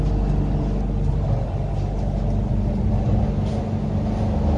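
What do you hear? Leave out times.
Cabin sound of an MTR Island Line Q-Train: a steady hiss over a low hum.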